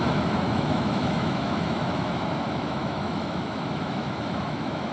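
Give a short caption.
Ocean surf breaking and washing up the beach, a steady rushing that swells and eases slowly, with wind buffeting the microphone.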